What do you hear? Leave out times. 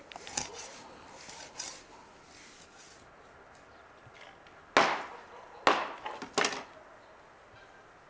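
Large kitchen knife chopping and scoring fish on a wooden cutting board: sharp knocks in three clusters of a few strikes each, with quieter cutting between.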